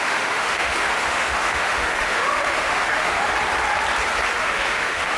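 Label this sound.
audience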